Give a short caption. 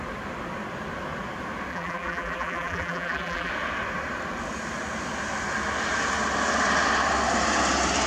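Airbus A320 jet engines at takeoff thrust during the takeoff roll: a steady rushing jet noise that grows louder as the airliner comes closer.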